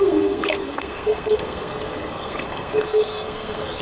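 Evening forest ambience: a high, short chirp repeats evenly about two or three times a second over a steady low tone. A few sharp clicks fall in the first second.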